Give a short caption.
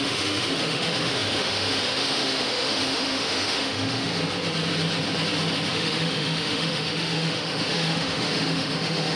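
Electric 10 kg dough kneader running, its motor and belt-and-gear drive turning the mixing shaft through flour: a loud, steady mechanical hum with a wide hiss.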